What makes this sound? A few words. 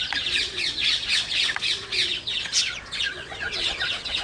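pigeon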